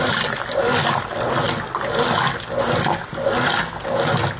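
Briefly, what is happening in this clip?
Brastemp Ative! 11 kg top-load washing machine agitating a load in soapy, foamy water with its lid open.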